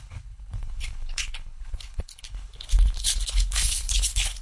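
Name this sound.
foil wrapper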